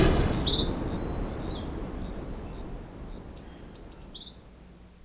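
Jungle ambience fading out: the tail of a loud, low rumble dies away while a thin, steady high tone holds until about three and a half seconds in. Two short, high bird chirps sound, one about half a second in and one near the end.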